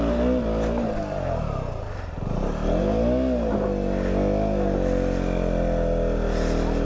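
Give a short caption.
KTM Duke 125 single-cylinder engine pulling the bike over a rough gravel track.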